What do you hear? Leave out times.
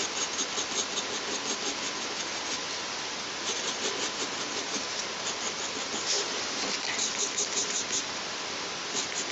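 Graphite pencil scratching on paper in runs of quick, short strokes, with brief pauses between the runs.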